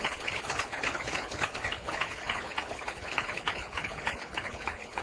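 A group of people applauding, many hands clapping at once. It starts suddenly and thins out near the end.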